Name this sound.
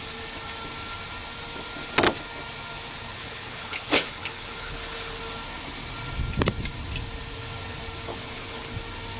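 background noise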